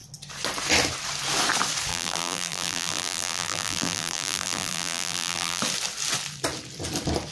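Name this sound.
plastic wrapping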